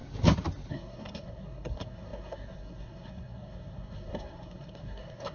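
A boat motor runs with a steady low hum while the hull and landing-net frame take several knocks and bumps as a bear cub clambers aboard. The loudest knock comes about half a second in.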